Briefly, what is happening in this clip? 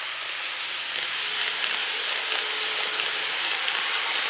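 KATO model trains, a 383 series Wide View Shinano and a 381 series Panorama Shinano, running on elevated track: a steady rolling hiss of wheels and motors.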